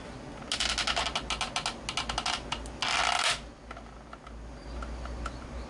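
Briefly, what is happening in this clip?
Small hard parts and tools clicking and rattling in short, irregular bursts of quick clicks, with quiet gaps between, while a Dyson SV10 cordless vacuum is being taken apart by hand.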